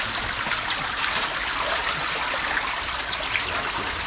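Shallow brook water running steadily, a continuous even trickling rush.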